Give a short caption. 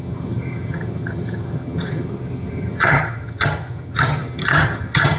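Kitchen knife chopping fresh red chilies on a wooden cutting board.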